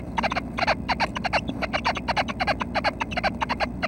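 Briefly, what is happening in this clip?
Red-breasted nuthatch nestlings calling inside the nest cavity.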